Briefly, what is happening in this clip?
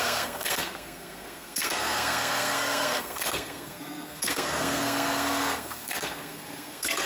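Strobel KA-ED automatic pad-stitching machine sewing a jacket's interfacing with its blind stitch.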